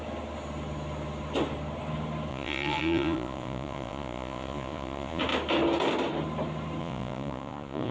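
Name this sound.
truck ramps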